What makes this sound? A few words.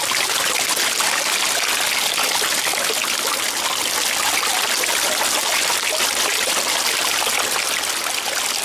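water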